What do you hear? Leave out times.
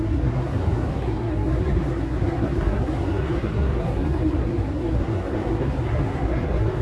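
Busy airport arrivals hall ambience: a steady background roar with a constant hum, and faint crowd voices now and then.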